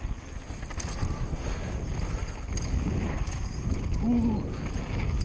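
Conway WME mountain bike descending a loose downhill trail at speed: wind buffeting the microphone over the rolling of tyres on loose dirt and gravel, with the bike rattling and knocking over the bumps.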